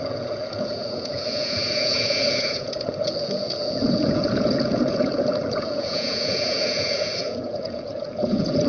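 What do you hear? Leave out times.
A scuba diver breathing through a regulator underwater: a hissing inhale.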